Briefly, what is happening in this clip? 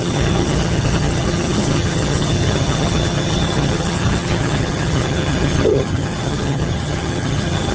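Cockpit noise of a C-130 Hercules taxiing: the steady drone of its four turboprop engines and propellers, with a thin high whine on top.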